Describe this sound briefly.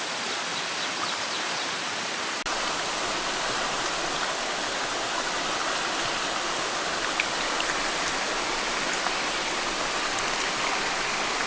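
Small rocky stream flowing steadily, an even rush of water.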